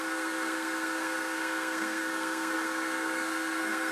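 Field audio recording with a loud steady buzzing hum of several pitches over hiss, and a few faint soft thumps, about two seconds in and near the end, put forward as footsteps in a hallway.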